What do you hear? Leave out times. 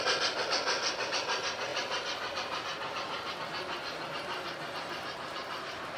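Model passenger train rolling along its track, the wheels clicking fast and evenly over the rails.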